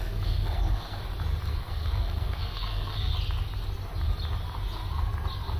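Young rabbits chewing fresh okra pods, a few faint crunches over a steady low hum.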